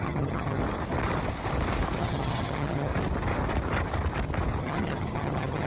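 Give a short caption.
Strong hurricane wind gusting over the microphone, on top of storm waves breaking on the shore. The sound is a dense, uneven rumble that swells with each gust.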